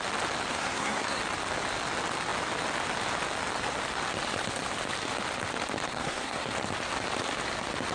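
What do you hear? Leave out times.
Heavy rain falling on a nylon tarp shelter: a dense steady hiss of drops with fine, close drop hits.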